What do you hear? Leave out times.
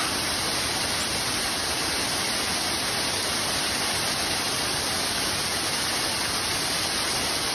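Steady, even hiss that never changes.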